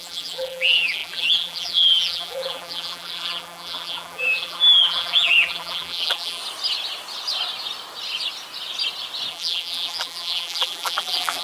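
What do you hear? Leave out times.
Small songbirds chirping and singing before dawn, many short quick calls one after another in an early-morning chorus.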